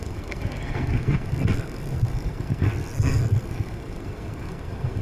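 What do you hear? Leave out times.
Spinning reel cranked by hand to wind in a hooked fish.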